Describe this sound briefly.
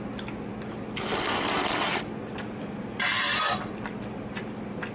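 Metal chopsticks clicking and scraping against a metal pot of ramyun as the noodles are stirred and lifted, in scattered light clinks.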